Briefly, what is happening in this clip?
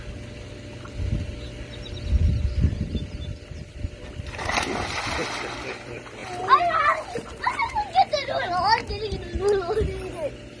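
A child jumping into a swimming pool.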